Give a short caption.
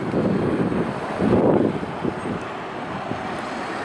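Outdoor street noise.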